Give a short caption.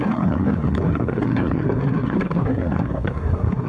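Loud, gusting wind rumble on the microphone together with road noise, from riding in the open bed of a moving pickup truck.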